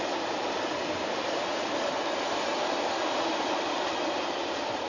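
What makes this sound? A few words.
freight train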